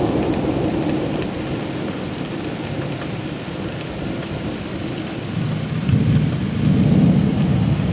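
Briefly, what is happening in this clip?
Thunderstorm: steady rain hissing throughout.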